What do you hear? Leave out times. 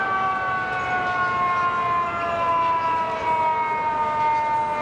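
FDNY fire truck's mechanical siren winding down, its pitch falling slowly and steadily the whole time.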